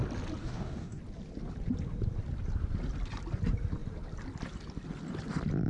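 Wind buffeting the microphone over water lapping against a small boat's hull, with a sharp knock about one and a half seconds in and a louder thump near the end.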